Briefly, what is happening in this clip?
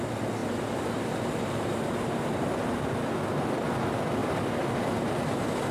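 Steady rushing roar of large industrial air movers blowing, growing slightly louder.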